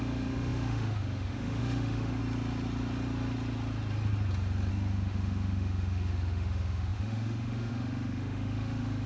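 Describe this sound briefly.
ATV engine running steadily while riding a dirt trail, its drone stepping up and down in pitch a few times with the throttle, over a constant rushing hiss.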